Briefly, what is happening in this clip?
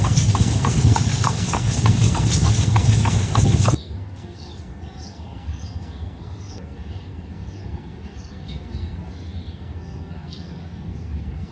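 Horse hooves clip-clopping in a steady rhythm on the road, the sound of a cidomo horse cart, Gili Trawangan's usual taxi.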